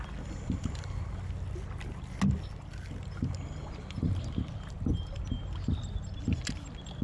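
Kayak being paddled, with irregular knocks against the hull roughly once a second, the loudest about two seconds in, over a steady low rumble.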